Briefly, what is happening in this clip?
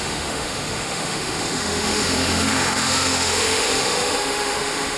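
Street traffic: car engines running.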